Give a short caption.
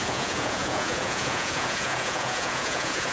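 1904 American Extra First Class steam fire engine pumping, a steady rushing hiss of steam and of water driven through its hose stream.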